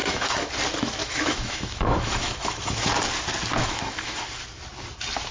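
Hands handling a boxed card case: plastic wrap rustling as it is pulled off, and the outer sleeve sliding off the case, with a few sharp knocks about one and a half, two and a half and three and a half seconds in.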